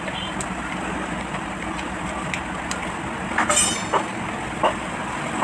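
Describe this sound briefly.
Crinkling of a foil spice packet with a few light clicks and taps as ground masala is poured from it into a small plastic jar, over a steady background hiss.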